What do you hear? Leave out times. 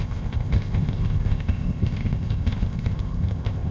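Wind buffeting the microphone of a moving bike ride, a steady deep rumble with a few faint rattles and clicks.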